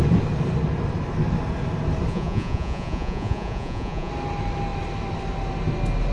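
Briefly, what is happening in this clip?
Tram running along ballasted track: a steady rumble of wheels on rails.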